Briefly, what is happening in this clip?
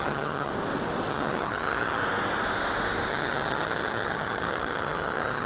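Airflow rushing past a camera mounted on a Windrider Swift radio-controlled model glider in flight: a steady rushing noise, with a high whistle that rises and falls in pitch a few times.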